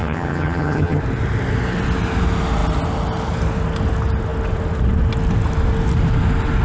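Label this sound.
trolling motor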